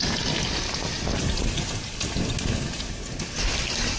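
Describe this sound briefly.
Chopped onions sizzling in hot oil in a small frying pan on a portable gas stove.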